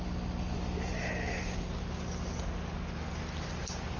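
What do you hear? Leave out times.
Handling noises of a plastic molasses jug and cup being worked over a compost-tea reservoir.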